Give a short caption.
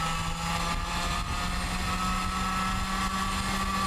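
Go-kart engine running hard through a lap.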